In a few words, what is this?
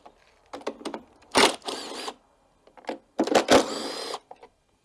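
cordless drill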